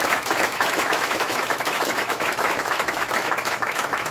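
A small audience applauding: many hands clapping steadily, tapering off right at the end.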